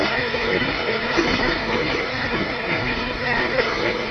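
Grundig Satellit 750 shortwave receiver tuned to 3.330 MHz, the Canadian time-station frequency, giving a steady hiss of static with no station coming through: the Canadian time signal is not being received.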